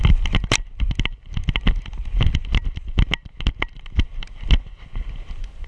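A dog running through snow, heard from a camera strapped to its back: rapid, irregular knocks and clicks from its footfalls and the jostling mount, over a low rumble from the jolting.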